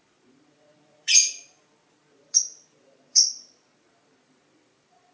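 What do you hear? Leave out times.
Lovebirds giving short, shrill chirps, six of them at irregular intervals.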